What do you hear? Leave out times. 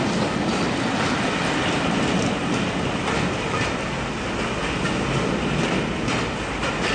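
Heritage passenger train's coaches rolling past as it departs, wheels rumbling and clicking over the rail joints.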